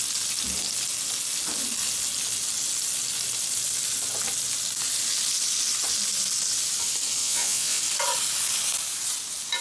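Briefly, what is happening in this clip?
Strip loin steak sizzling in butter in a cast-iron skillet.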